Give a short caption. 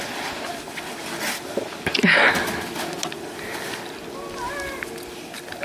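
A small child's voice calling out in short, high, wavering sounds from a little way off.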